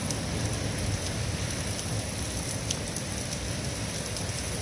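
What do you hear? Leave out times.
Heavy rain pouring steadily onto paving, grass and foliage, a dense even hiss.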